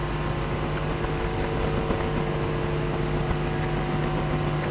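Steady electrical hum with faint room tone and no distinct events.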